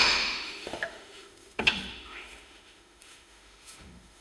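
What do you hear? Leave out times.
Skoda Felicia rear brake drum being worked off its hub.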